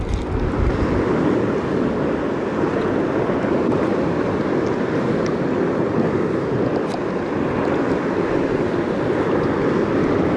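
Steady wash of sea water around a kayak, mixed with wind on the microphone, with a few faint scattered ticks.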